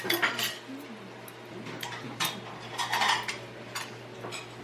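Metal chopsticks and spoon clinking lightly against a ceramic bowl of noodle soup, several separate clinks, over a steady low hum.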